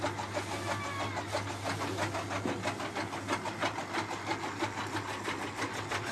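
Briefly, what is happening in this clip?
Two sharp knocks.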